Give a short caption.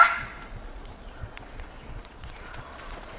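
Wild turkey calling.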